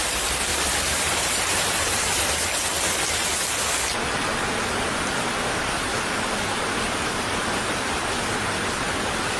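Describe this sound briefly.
Steady rainfall, a dense even hiss of drops.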